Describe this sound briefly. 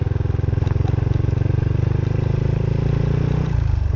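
Motorcycle engine running as the bike is ridden.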